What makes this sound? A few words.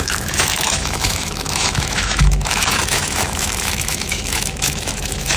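plastic packaging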